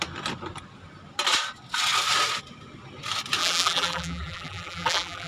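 Hand tools and metal parts being worked on a Yamaha Mio i 125 scooter's engine side cover as it is refitted over a new starter bendix: a few light clicks, then several loud, harsh noises of under a second each.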